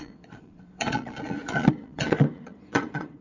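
Sheet-metal wood-chip loader tube of a Masterbuilt electric smoker, loaded with wood chips, scraping and clunking as it is pushed into the smoker's side port, in several short bursts.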